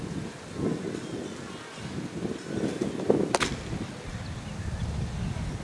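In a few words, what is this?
baseball mitt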